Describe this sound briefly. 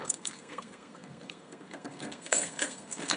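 Keys jangling in a hand: light metallic clinks and rattles that come and go.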